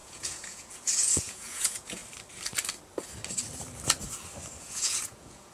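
Handling noise: a scattering of brief rustles and light clicks, the longest about half a second in and another near the end.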